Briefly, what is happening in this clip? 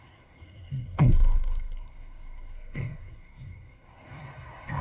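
Racquetball rally: the ball is struck by racquets and smacks off the court walls, four sharp hits that echo briefly.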